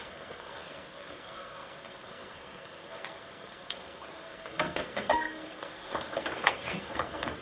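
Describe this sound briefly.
Ground meat sizzling steadily in a pot.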